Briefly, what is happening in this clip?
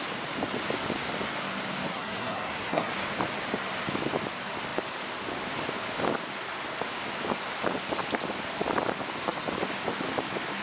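Wind buffeting a camcorder microphone in irregular gusts, over the steady wash of ocean surf breaking on the shore.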